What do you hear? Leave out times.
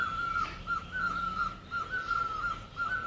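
A bird calling over and over.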